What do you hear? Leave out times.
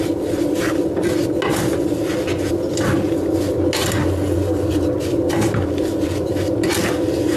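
Wooden spoon stirring grated apples and sugar in a small coated saucepan: faint scraping with about a dozen light, irregular knocks of the spoon against the pan.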